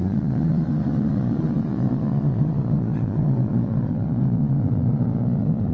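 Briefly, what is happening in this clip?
Recording of a Soyuz rocket launch made about 700 m from the pad, played loud over a hall's speakers: first the hiss of the fuel going through.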